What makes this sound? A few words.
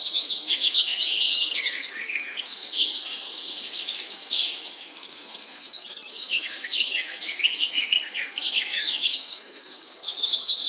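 bird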